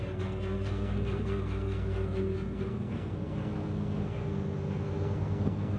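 Lobster boat's engine running steadily, with a steady whine from the hydraulic trap hauler that drops slightly in pitch about halfway through as a trap is winched up to the rail.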